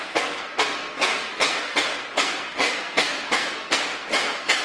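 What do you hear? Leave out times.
Steam locomotive working hard.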